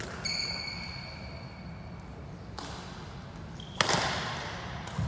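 Sounds of badminton play echoing in a large sports hall: a single sharp smack about three and a half seconds in, the loudest sound, ringing in the hall. Before it, a high steady squeal that starts suddenly and lasts about two seconds.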